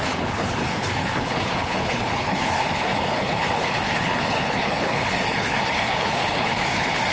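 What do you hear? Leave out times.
Container freight train hauled by an EF65 electric locomotive passing at speed.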